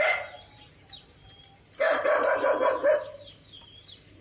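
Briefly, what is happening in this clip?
A dog barking in short bouts.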